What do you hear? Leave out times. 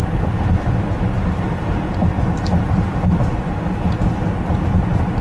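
Steady low road and tyre rumble inside the cabin of an electric Tesla Model X cruising at about 40 mph.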